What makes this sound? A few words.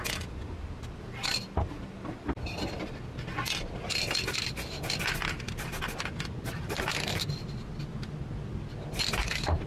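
spray paint can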